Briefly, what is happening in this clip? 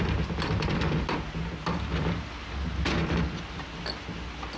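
Key working in a door lock.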